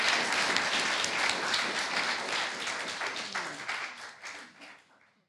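Audience applauding, a dense patter of many hands clapping that fades away to silence over the last couple of seconds.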